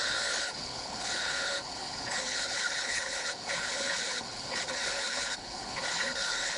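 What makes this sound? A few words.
bench grinder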